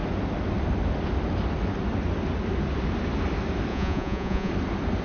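Steady low rumble of a large ferry's engines and machinery, with wind blowing across the microphone on the open deck.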